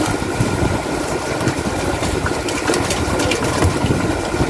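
Fishing boat engine running steadily with a rough, rhythmic rumble, and a few sharp clicks and knocks from net and gear handling on deck about halfway through.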